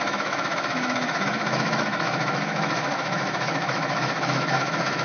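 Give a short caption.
Brother multi-needle embroidery machine stitching a monogram into a velvet stocking cuff, its needle running steadily up and down at speed with a constant mechanical hum.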